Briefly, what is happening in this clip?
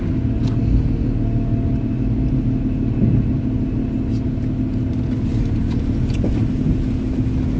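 Off-road vehicle's engine running steadily at low speed, heard from inside the cabin as it crawls over a rocky trail.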